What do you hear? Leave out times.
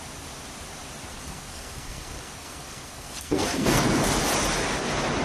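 Thunderstorm with steady heavy rain noise.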